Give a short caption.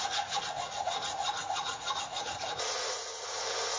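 Hand filing of a short metal tube ring held in a bench vise, a run of quick regular scraping strokes. Later a belt sander runs steadily, grinding the ring against its belt.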